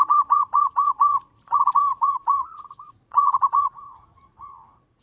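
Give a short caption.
Zebra dove (perkutut) singing: a fast run of rolling coos to begin.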